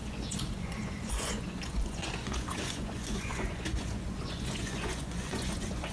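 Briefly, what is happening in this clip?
A man eating rice by hand: chewing and wet mouth sounds with many small scattered clicks, as his fingers work the rice on a steel plate.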